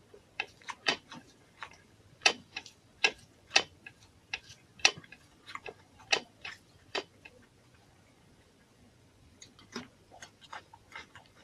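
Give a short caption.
A bare hand mixing and squeezing rice and curry gravy on a plate, making sharp sticky clicks.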